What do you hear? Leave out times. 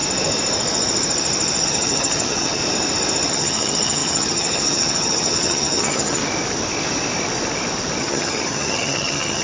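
A late-summer chorus of crickets and other insects.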